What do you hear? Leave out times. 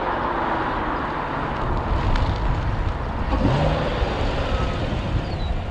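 A 2016 Chevrolet Corvette Stingray's 6.2-litre V8 running as the car drives.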